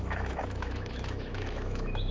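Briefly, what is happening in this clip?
Birds chirping a few short calls, with scattered clicks and crackles over a steady low rumble.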